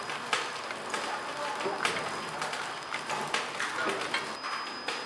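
Horizontal flow wrap packing machine running: steady mechanical noise with rapid, irregular clicks and knocks from its rollers and sealing head, and a thin high whine coming in near the end.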